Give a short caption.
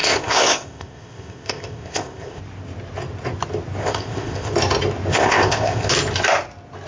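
Metal lathe running as a tailstock drill works into the centre of a spinning flywheel, with a steady motor hum.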